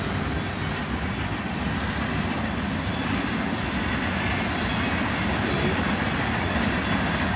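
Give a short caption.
Freight train rolling past, a steady rumbling roar of its cars on the rails.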